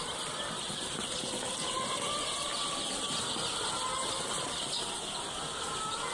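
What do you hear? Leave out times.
Hundreds of baby chicks peeping together in a brooder, a steady dense chorus of short high cheeps.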